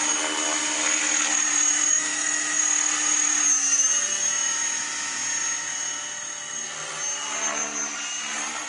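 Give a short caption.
Align T-Rex 550E electric RC helicopter flying aerobatics overhead: a steady high-pitched motor and gear whine over the whoosh of the rotor blades.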